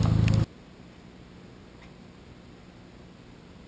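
A steady low hum that stops abruptly under a second in, leaving near silence for the rest.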